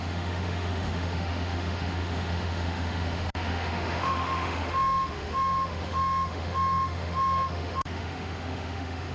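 Tow truck engine idling with a steady low hum. About halfway through, a truck's reversing alarm beeps six times at a single pitch, evenly spaced at a bit under two beeps a second, and then cuts off.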